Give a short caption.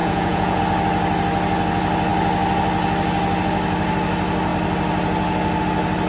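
Engine-room machinery running steadily: a constant engine drone with several steady humming tones that never change in speed. The engine being repaired is not the source; its gearbox oil cooler is off and in the men's hands.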